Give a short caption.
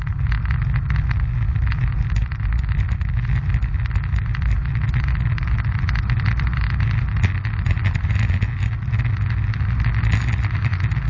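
Wheels rolling fast over coarse, gritty asphalt, heard from very close to the surface: a loud, steady low rumble with a dense crackling rattle on top. It starts suddenly as the rolling begins.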